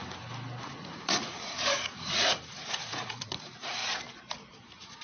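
Cardboard courier box being torn and pulled open by hand: cardboard rubbing and scraping, with a sharp snap a little over a second in and short ripping scrapes about a second later.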